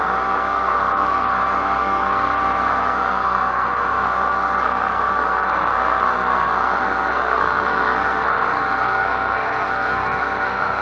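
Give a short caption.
Paramotor engine and propeller running steadily in flight, one constant engine note with only slight shifts in pitch.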